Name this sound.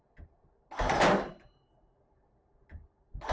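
brad nailer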